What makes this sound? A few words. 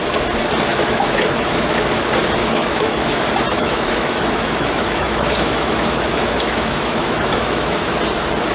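rain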